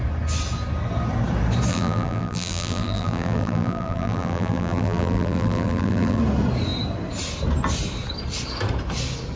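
Automated side-loader garbage truck's diesel engine running under hydraulic load, its pitch rising and swelling around the middle as the lifting arm moves out toward a trash cart. Short air hisses come near the start and again in the second half, along with a few sharp knocks as the arm reaches and grips the cart.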